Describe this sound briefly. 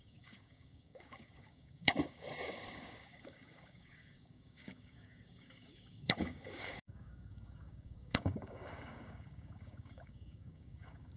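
Oars of a small wooden rowboat being pulled through calm lake water.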